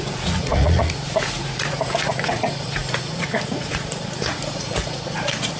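Chickens clucking faintly, short scattered calls among light clicks and taps.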